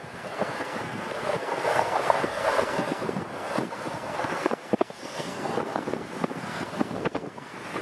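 Indian Pacific passenger carriages rolling past on a curve, with irregular sharp clicks from the wheels on the rails over a steady rushing noise, and wind buffeting the microphone.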